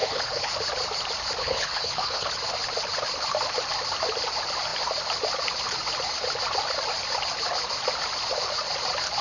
Unnamed Road, Piedralaves, Ávila, España - El fluir del Río Escorial o Garganta de Valdetejo
En un fin de semana de retiro en una finca cercana... fuimos a dar un paseito hasta un afluente del Río Tiétar; el Río Escorial o también llamado Garganta de Valdetejo. No había nadie y pude sentarme en unas rocas en medio del río a grabar. No es muy hondo y se podía escuchar el fluir del agua cristalina... Chicharras... Naturaleza... Agua... y yo :)
Castilla y León, España, 10 July